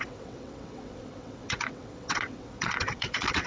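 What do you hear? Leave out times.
Typing on a computer keyboard: irregular clusters of quick keystroke clicks, with short pauses between them.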